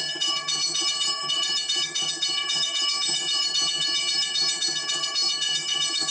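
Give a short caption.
WABCO BA-10 mechanical railroad crossing bell ringing continuously with rapid strikes, its gong's several tones sounding together and holding steady. The striker is wired to run as fast as its rotary solenoid and contacts can move, much faster than the bell is meant to ring in service.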